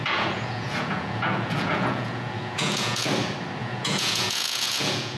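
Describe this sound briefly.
MIG welder laying a series of short tack welds on a pickup cab's sheet-steel roof.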